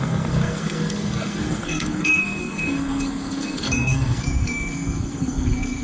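Light, chime-like metallic tinkling with a few sharp clicks about one and a half and three and a half seconds in, each followed by a brief ringing tone.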